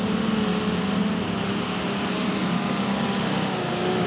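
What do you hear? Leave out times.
Light pro stock pulling tractor's 466-cubic-inch turbocharged diesel at full throttle under load.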